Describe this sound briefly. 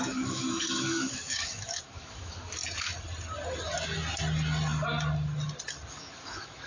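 Small clicks and taps of a phone's cracked screen and bare metal mid-frame being handled and picked at by hand.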